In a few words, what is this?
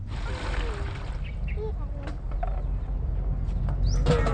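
pouring water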